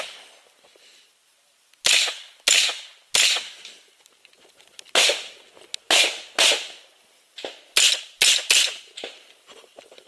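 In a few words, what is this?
gunfire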